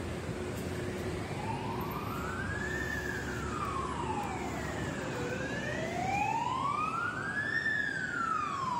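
Fire + Rescue NSW fire engine siren in a slow wail, gliding up and down in pitch about every five seconds and growing louder as the truck approaches.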